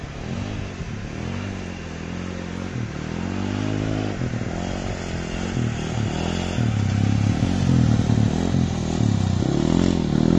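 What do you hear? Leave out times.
AJP PR7 dual-sport motorcycle ridden hard on dirt and sand, its engine revving up and down as the rider works the throttle and gears.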